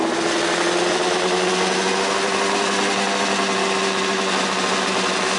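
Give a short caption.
Kawasaki KR500's square-four two-stroke racing engine running at steady revs on the stand.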